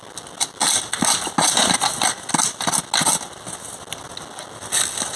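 A hand bark-streaking tool scraping a fresh groove into a pine trunk for resin tapping, in about ten quick, sharp strokes over two and a half seconds. Near the end comes a softer rustle of footsteps on dry pine needles.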